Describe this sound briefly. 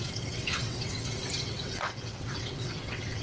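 Parboiled bitter gourd slices, onions and green chillies sizzling in hot oil in a frying pan while being stirred with a spatula. A steady hiss runs throughout, broken by a few sharp knocks of the spatula on the pan.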